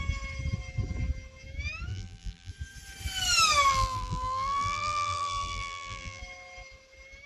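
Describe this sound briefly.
Electric F3E pylon-racing model aircraft flying past the pylon.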